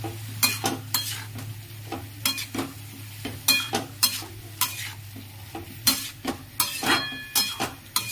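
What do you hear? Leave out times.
Metal spatula scraping and clinking irregularly against an aluminium kadai as shredded cabbage and potatoes are stirred and tossed, with a low sizzle of frying underneath.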